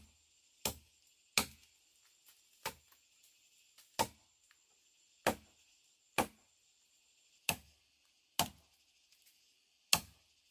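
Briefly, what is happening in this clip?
A blade chopping into wood.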